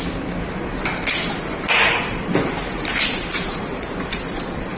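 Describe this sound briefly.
String being unwound from around a bowl, sliding off its curved surface in many short, irregular rasping scrapes, with a few light knocks from the bowl.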